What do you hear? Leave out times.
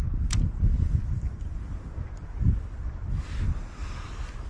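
Water sloshing and knocking against a plastic kayak hull, heard as a low, uneven rumble, with a few light clicks.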